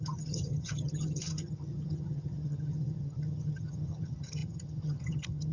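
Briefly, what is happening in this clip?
Sandalled footsteps splashing through shallow tide-pool water over rock.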